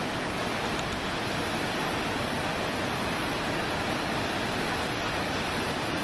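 Waterfall's rushing water, a steady even roar without breaks.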